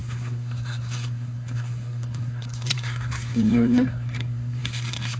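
Paper pages of a pocket notebook being leafed through, soft rustles and flicks over a steady low electrical hum. A short steady hum comes about three seconds in.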